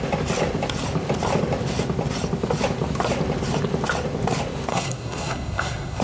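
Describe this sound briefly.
Top burr assembly of a DF83 coffee grinder being twisted off by hand.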